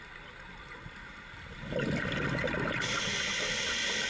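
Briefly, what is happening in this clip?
Scuba diver breathing through a regulator underwater.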